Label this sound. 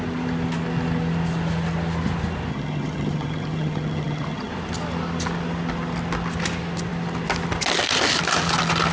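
caster board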